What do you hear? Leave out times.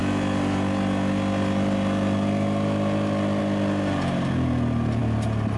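Side-by-side UTV engine running under load, its pitch rising and falling with the throttle.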